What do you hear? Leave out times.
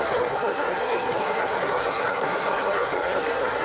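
Several O-scale model trains running on the layout: a steady mix of electric-motor and gear whine with the rumble of wheels on track, holding even throughout.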